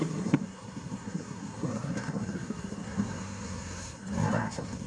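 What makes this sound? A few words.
car exhaust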